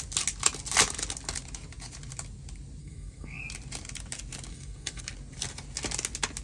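Clear plastic die-set packaging crinkling and crackling as it is handled and pulled at to get it open, in a run of irregular sharp crackles, loudest about a second in.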